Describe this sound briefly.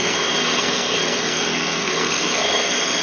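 Electric mixer motor running steadily at speed, mixing cake batter, with a high whine that wavers slightly.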